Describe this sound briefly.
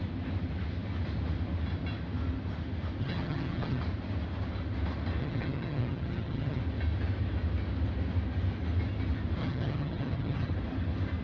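Mixed freight cars of a manifest train (boxcars, tank cars, hoppers) rolling past at track speed: steel wheels running on the rails, steady and loud throughout.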